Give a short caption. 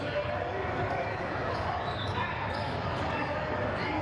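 Basketballs bouncing on a hardwood gym floor against the continuous chatter of many voices in a large, echoing gymnasium.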